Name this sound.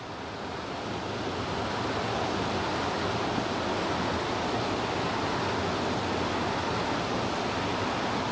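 waterfall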